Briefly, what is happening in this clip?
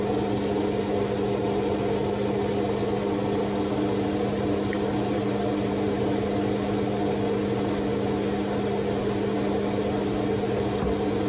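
Steady hum of a kitchen fan, with bacon frying in a pan on turned-up heat underneath it.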